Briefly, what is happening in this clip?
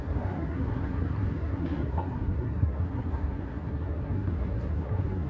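Steady city street traffic noise, a low rumble of passing cars, with faint voices now and then.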